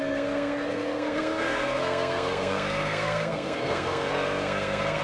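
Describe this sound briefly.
Lola T70 Mk III B's 450 hp Chevrolet V8 at racing speed, heard from inside the cockpit, its note climbing and dropping over and over as it is driven hard around a circuit.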